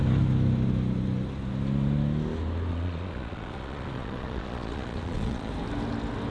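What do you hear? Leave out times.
Car engines running in street traffic, a steady low hum.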